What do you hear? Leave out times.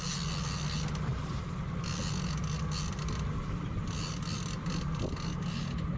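Outboard motor running steadily at trolling speed, a constant low drone, with irregular bursts of hissing wind and water noise over it.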